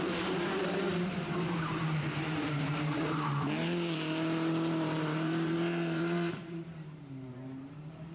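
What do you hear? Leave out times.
BMW E30 rally car's engine held at high revs under full throttle.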